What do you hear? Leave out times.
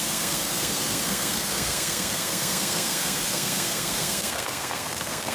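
Hossawa Falls, a tall waterfall in high flow after rain, pouring into its plunge pool: a loud, steady, even rush of water.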